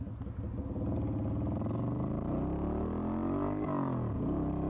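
Yamaha Virago XV250's air-cooled V-twin with a custom exhaust, heard from the rider's seat, pulling away after a turn: the engine note rises steadily, drops sharply about four seconds in as the rider shifts up a gear, then climbs again.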